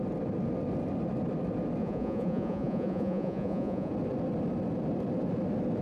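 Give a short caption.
Airbus A321 jet engine and airflow noise heard inside the passenger cabin while the airliner climbs out after takeoff: a loud, unbroken drone with a steady hum running through it.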